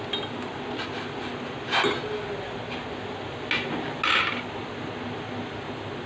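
A steel ladle clinking and knocking against a stainless steel cooking pot as grated bamboo shoot is tapped off into the water: a few light clinks, a short clatter about two seconds in, then two sharp ringing knocks about half a second apart, the loudest sounds. A steady low hum runs underneath.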